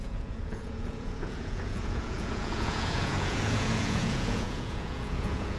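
A lorry drives past close by, its engine and tyre noise swelling about three seconds in and fading a couple of seconds later, over a steady low rumble of street traffic.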